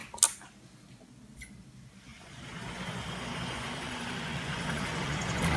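Two sharp clicks, then a homemade magnet-and-crankshaft engine rig running with a steady mechanical whir and hum from its electric motor and spinning parts, growing louder and loudest near the end.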